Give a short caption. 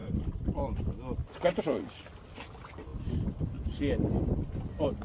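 Men's voices talking indistinctly among a small group, over a low rumble of wind on the microphone.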